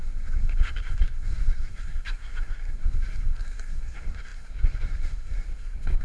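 Full-suspension mountain bike ridden fast down a leaf-covered dirt trail: tyres rolling over dry leaves and scattered short clicks and rattles from the bike. Strong wind rumble on the microphone underneath.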